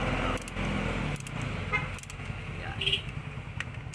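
A small motorcycle engine running nearby in a workshop, with background voices over it. About three seconds in comes a short metal clink from a socket wrench on the valve cover bolt.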